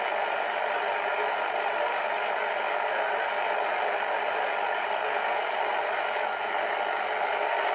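BC-348-N valve aircraft receiver putting out steady static and band noise from its speaker, with no station heard. The noise grows slightly louder near the end.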